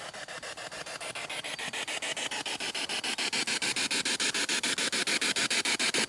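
Spirit box sweeping through radio channels and played through a small portable speaker: a hiss of static chopped into rapid, even pulses about nine times a second, growing louder over the first few seconds.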